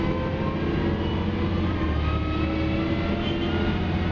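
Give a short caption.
Volvo B58 bus driving off, heard from inside the passenger cabin.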